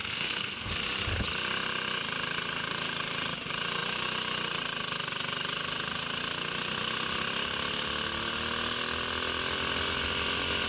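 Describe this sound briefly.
Briggs & Stratton LO206 single-cylinder four-stroke kart engine, heard close from a camera on the kart.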